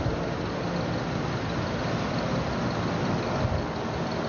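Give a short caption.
A vehicle engine running steadily at low revs, with voices murmuring in the background.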